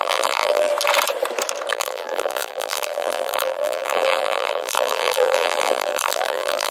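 Greeting cards and paper being handled on a tabletop: scattered sharp taps and clicks with light rustling and crinkling.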